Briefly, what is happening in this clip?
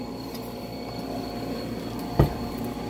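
Handling of a Kreg plunge saw: scattered clicks and knocks of its plastic and metal parts as it is adjusted and tipped over.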